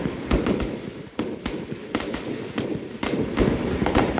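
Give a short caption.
Fireworks display: a rapid, continuous string of bangs and crackling from bursting aerial shells and ground fountains.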